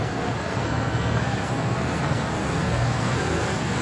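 Steady outdoor background noise: a constant low rumble with an even hiss over it and no distinct events.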